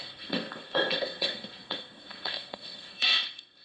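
Metal cake pans and a mixing bowl being handled: a few light knocks, then one sharp, ringing clink a little after three seconds in.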